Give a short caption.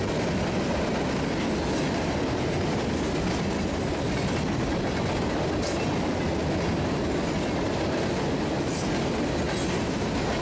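A freight train's tank cars and hopper cars rolling past close by: a loud, steady rumble of steel wheels on rail, with occasional sharp clicks from the wheels.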